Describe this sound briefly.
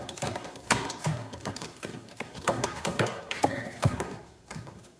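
A cat batting and scrabbling at a cardboard box and its loose flaps: an uneven run of taps, scratches and thumps on cardboard, with a few short rising squeaks now and then.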